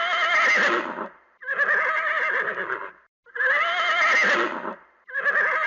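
Horse neighing: four whinnies in a row, each about a second and a half long with a quavering pitch, separated by short gaps; the same pair of neighs plays twice.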